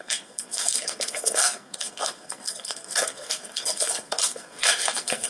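Wrapped packaging being unwrapped by hand: an irregular run of crinkles, rustles and sharp little clicks and scratches.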